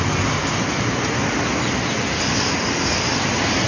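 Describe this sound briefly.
Road traffic: cars and a motorbike passing on a city street, a steady wash of engine and tyre noise.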